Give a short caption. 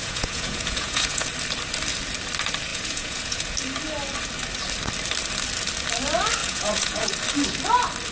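Momos shallow-frying in hot oil in a non-stick pan: a steady, quiet sizzle with fine crackles. Now and then metal tongs click against the pan as the dumplings are turned.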